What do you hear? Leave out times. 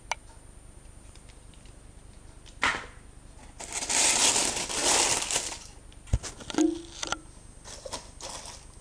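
Tissue paper rustling and crinkling in several bursts as a football boot is unwrapped in its shoebox, with a few sharp clicks and taps between.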